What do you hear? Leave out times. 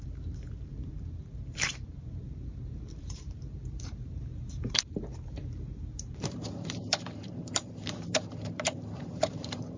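Slime being squeezed, stretched and kneaded by hand, making sticky clicks and small pops.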